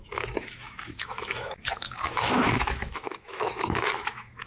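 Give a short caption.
Close-miked biting and chewing of a Hot Cheetos-crusted king crab leg: crisp crunches of the coating mixed with wet chewing, coming irregularly, with a few louder crunches.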